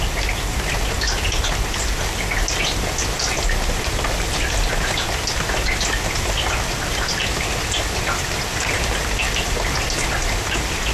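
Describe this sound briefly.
Light rain: scattered raindrops ticking irregularly and faintly.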